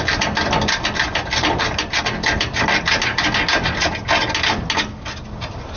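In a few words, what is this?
ratchet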